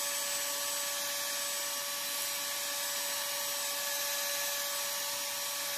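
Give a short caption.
Cordless 22.2 V battery vacuum running steadily through its bare intake tube, sucking up starch powder: a rushing of air with a constant high motor whine.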